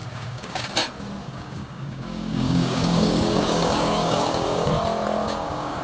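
A motor vehicle's engine rising about two seconds in and then slowly fading, with a few sharp knocks before it.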